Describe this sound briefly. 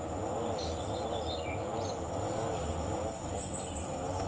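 Insects chirping in a steady, rhythmic pulsing chorus.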